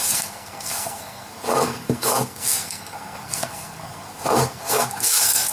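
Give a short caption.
Metal-tipped scoring stylus drawn along a ruler across cardstock, scoring diagonal fold lines: about seven short scratchy strokes with pauses between them.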